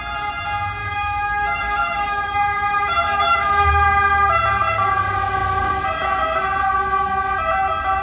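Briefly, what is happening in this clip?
Two-tone emergency vehicle sirens alternating between two pitches, growing steadily louder as they approach.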